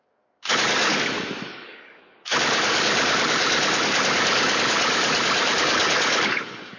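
Soviet DS39 7.62×54mmR heavy machine gun firing: a short burst that echoes away, then a long continuous burst of about four seconds that stops sharply and echoes out. The long burst is the gun running away, firing on by itself.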